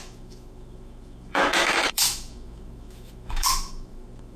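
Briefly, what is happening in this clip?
Hard objects being handled, in irregular bursts of clattering, knocks and sharp clicks with quieter gaps between, over a faint steady hum.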